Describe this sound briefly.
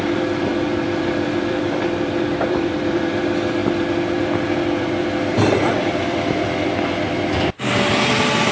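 Truck crane's engine running steadily under a lift.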